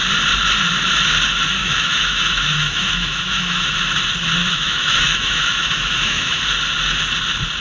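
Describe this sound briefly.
Steady, loud wind blast on a helmet-mounted action camera's microphone while riding at speed, with the Bajaj Pulsar RS200's engine running underneath.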